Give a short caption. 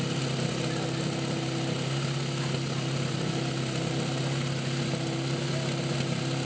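Portable fire pump's engine running hard while it drives water through the hoses in a fire-sport attack.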